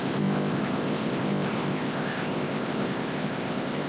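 Crickets chirring steadily in a high, continuous trill with a faint even pulse.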